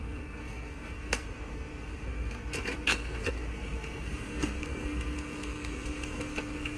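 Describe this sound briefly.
HP LaserJet M15w laser printer printing a page.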